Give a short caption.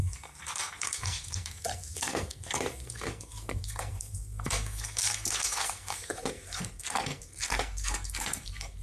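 Old English sheepdog eating dry kibble from a stainless steel bowl: irregular crunching and clicking bites, with short pauses between mouthfuls.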